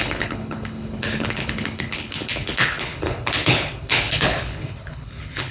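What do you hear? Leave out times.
A tarot deck being shuffled by hand, its two halves pushed into each other.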